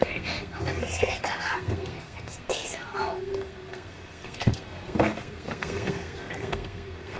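A child whispering quietly, with a few faint clicks and mouth noises in between.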